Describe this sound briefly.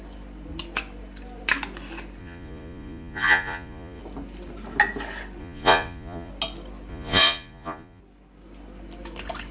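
Metal spoon clinking and scraping against an open tuna tin and a glass mixing bowl while the tuna is spooned out, in scattered knocks.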